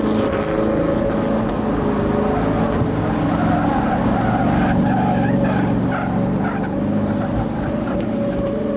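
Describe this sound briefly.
Drift cars sliding through a corner, engines running hard and tyres skidding.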